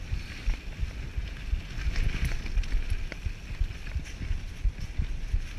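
Mountain bike riding down a rocky gravel trail: tyres rumbling and crunching over loose stones, with scattered clicks and rattles from the bike and wind buffeting the microphone.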